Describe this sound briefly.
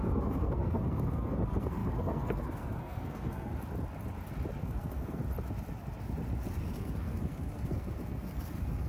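Wind buffeting the microphone of a camera on a moving bicycle, a steady low rumble.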